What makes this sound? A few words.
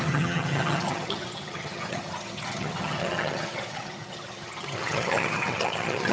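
pool water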